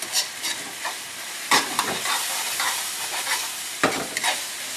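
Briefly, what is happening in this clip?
Ground chicken sizzling in a stainless steel frying pan on a gas burner, with a metal spoon scraping and clacking irregularly against the pan as the mixture is stirred.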